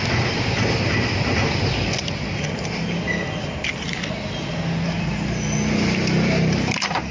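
Eggs being cracked and poured into flour: a few short, sharp taps of shell, spaced over several seconds, over a steady low rumble and hum.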